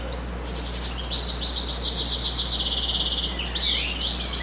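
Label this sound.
bird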